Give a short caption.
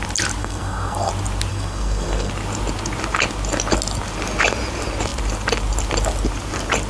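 Mouth sounds of chewing chicken pieces in a sweet-and-sour sauce: scattered wet smacks and clicks, a few of them louder, over a low steady hum.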